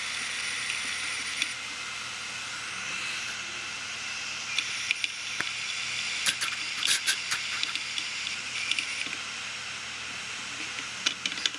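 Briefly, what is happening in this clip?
Failed hard drive running with its cover off: the spinning platter gives a steady high whine and hiss while the head arm seeks with scattered clicks.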